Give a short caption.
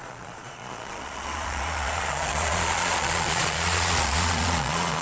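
An SUV drives past close by.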